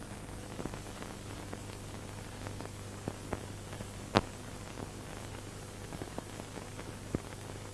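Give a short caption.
Steady hiss and crackle of an old film soundtrack transfer.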